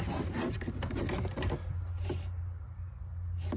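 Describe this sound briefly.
Handling noises.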